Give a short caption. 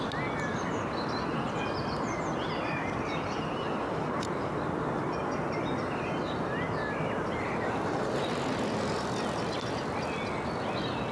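Outdoor dusk ambience: a steady hiss of distant noise with many small birds chirping.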